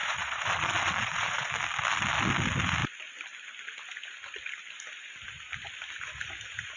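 Rain falling steadily, with a low, irregular rumble beneath. About three seconds in it drops suddenly to a quieter, lighter patter with scattered drop ticks.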